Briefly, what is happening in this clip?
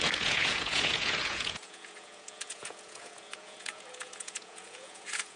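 Clear plastic wrap crinkling loudly as it is pulled off a new leather handbag.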